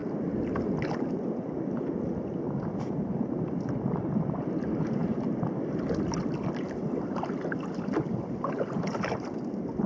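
Small waves lapping against the hull of a sit-on-top kayak: a steady wash with scattered small splashes and ticks, and light wind on the microphone.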